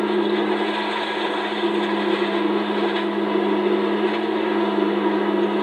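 Komatsu PC650-5 hydraulic excavator's diesel engine running steadily under load as the machine swings and dumps its bucket, a constant low hum. The sound is dull and muffled, as recorded on an old VHS camcorder.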